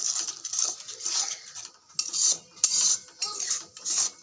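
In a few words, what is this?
spatula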